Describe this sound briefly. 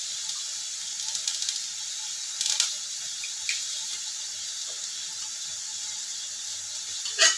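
Greens stir-frying in a wok with a steady sizzle.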